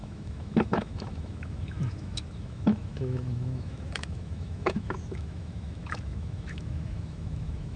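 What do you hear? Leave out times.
Scattered splashes and slaps in shallow muddy water, about half a dozen sharp hits over a low steady rumble.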